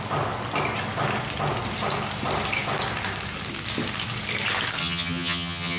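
Whole peeled potatoes sizzling and crackling in hot oil in a kadhai while a spatula scrapes and knocks against the pan, turning them and cutting one in half. The clatter and crackle are loudest about four seconds in.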